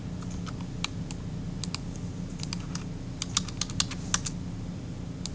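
Computer keyboard keys and mouse buttons clicking in scattered short runs, quickest about three and a half seconds in, over a steady low hum.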